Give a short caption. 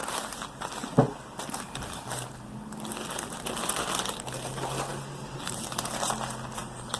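Small plastic zip bags and tape crinkling and rustling as the tape is cut off with scissors, with a few sharp clicks.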